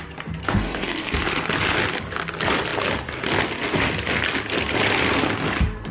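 Tissue wrapping paper from a trainer box being handled, rustling and crumpling. There are a couple of sharp taps near the start and another near the end.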